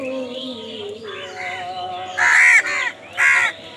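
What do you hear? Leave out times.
A flock of house crows calling while feeding: about five loud caws stand out, spread through the stretch, over a continuous din of quieter bird calls.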